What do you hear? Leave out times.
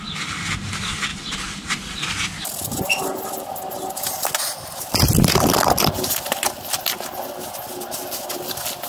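Hand-work noises during a scooter oil change.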